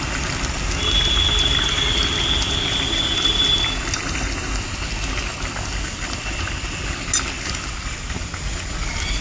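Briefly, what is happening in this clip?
Broccoli and duck-egg mixture simmering in a metal pan over a wood fire, a steady soft hiss and bubbling as it is stirred.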